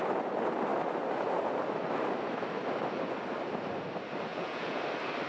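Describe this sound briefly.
Boeing 787-8 Dreamliner's jet engines making a steady roar as the airliner rolls along the runway, with wind buffeting the microphone.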